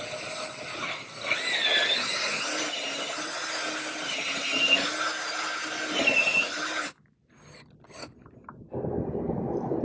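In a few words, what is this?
cordless drill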